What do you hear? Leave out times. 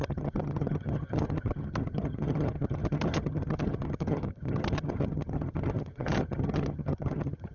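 Rushing wind buffeting the microphone of a camera riding along a paved trail, with frequent sharp knocks and rattles as it bumps along.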